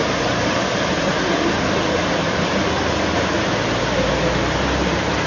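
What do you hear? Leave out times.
Steady rush of a small jungle waterfall cascading over rocks into a pool.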